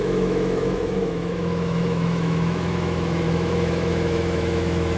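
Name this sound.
car engine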